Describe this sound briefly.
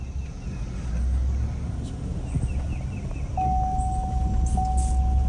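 Car cabin road noise: the low, steady rumble of the car's tyres and engine while driving.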